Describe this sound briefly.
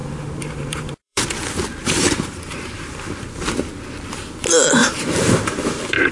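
A plastic shopping bag rustling as a hand sorts through the envelopes inside it, with scattered crinkles and knocks.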